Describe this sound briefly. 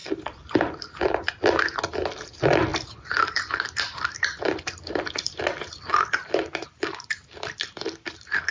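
A person biting off and chewing something hard and brittle, with irregular loud crunches throughout.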